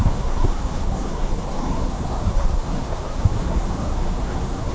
3 minute recording of my back garden recorded on a Yamaha Pocketrak
Solihull, UK, 13 August 2013, 08:00